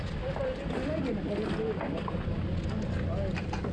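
Indistinct voices of people talking at a distance, over a steady low rumble and scattered light clicks from a GoPro camera strapped to a walking dog's back.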